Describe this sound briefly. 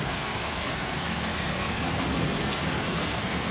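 Heavy rain falling steadily.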